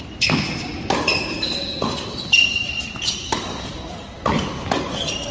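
Tennis ball being struck by rackets and bouncing on an indoor hard court during a doubles rally: about seven sharp hits and bounces, one every half second to a second, with short high-pitched squeaks after several of them.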